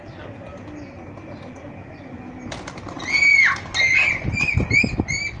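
Pigeons' wings flapping as one is grabbed by hand, starting about halfway in, with a quick run of short, high chirping calls over it.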